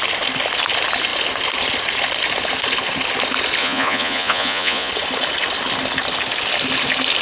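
Spring water trickling and running steadily, with a few sharp clicks scattered through it.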